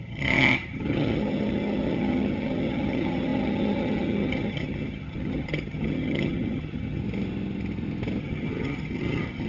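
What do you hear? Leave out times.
Can-Am Outlander XMR 1000R ATV's V-twin engine running at a steady low pace on a dirt trail.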